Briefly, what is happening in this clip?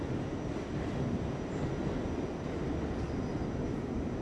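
Steady rumble of an R68A subway car running at speed through a tunnel, heard from inside the car: wheels on rail and running gear.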